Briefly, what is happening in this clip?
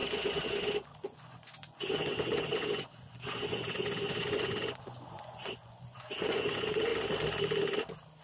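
A strip of sandpaper pulled back and forth against a wooden knife handle to sand it by hand.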